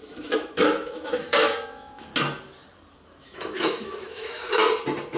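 Stainless steel cookware clanking: a pot lid is lifted off and set down on another pot with a few sharp, ringing clanks, then a ladle clatters against the pot of curry about three and a half seconds in.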